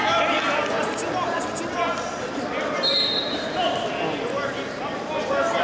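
Indistinct voices of coaches and spectators carrying through a large gym hall, with thuds of bodies on wrestling mats.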